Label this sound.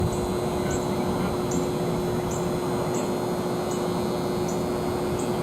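hum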